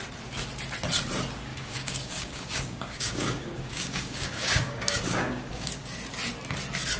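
Chinese cleaver slicing raw fish fillet at a slant on a wooden chopping block: a string of short, irregular scraping strokes as the blade draws through the flesh and across the wood.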